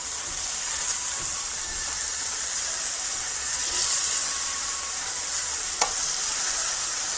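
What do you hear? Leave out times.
Tomato halves sizzling in hot oil in a nonstick frying pan, with scattered clicks and a few low knocks as they are turned with tongs.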